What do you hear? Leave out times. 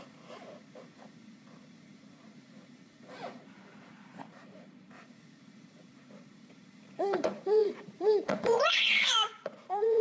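Infant of about eight months babbling and squealing in short separate calls, some sliding in pitch.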